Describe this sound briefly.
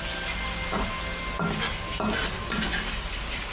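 Steel spatula stirring and scraping a spice paste around a black wok, with repeated clicks and knocks against the pan, over a steady sizzle of the paste frying in oil.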